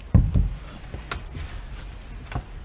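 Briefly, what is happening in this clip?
A window being cleaned by hand with a cloth and spray bottle: a hiss that cuts off early.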